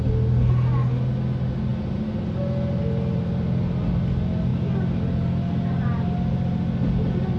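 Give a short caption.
KiHa 120 diesel railcar engine idling steadily.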